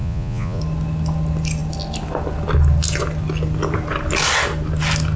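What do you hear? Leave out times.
Close-miked eating sounds: chewing and crunching of food with scattered sharp clicks.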